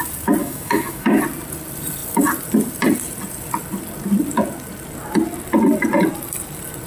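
A spatula knocking and scraping irregularly against a nonstick frying pan, about a dozen short strokes, while stirring onion chunks sautéing in butter over a faint sizzle.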